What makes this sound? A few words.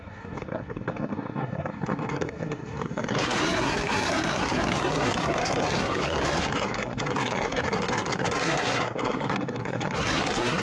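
wind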